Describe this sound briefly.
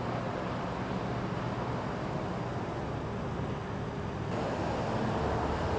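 Steady freeway traffic noise, cars and trucks passing at speed, over a low steady engine hum.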